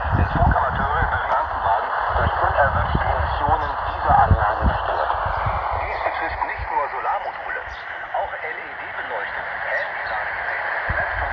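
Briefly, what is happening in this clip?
A shortwave AM broadcast of Radio DARC on 6070 kHz: a voice coming through the small speaker of a Kenwood TH-D74 handheld receiver fed by a tuned ferrite rod antenna. The sound is narrow and radio-like, with dips drifting slowly through the higher tones.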